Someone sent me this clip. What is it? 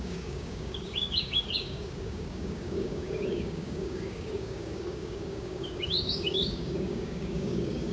Soundscapes > Other
Morning ambience with birds, insects, gentle wind and plane. Recorded with iPhone 14 internal microphone in Sailung, Dolkha, Nepal.